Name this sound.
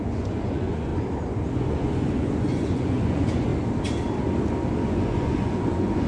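ambient noise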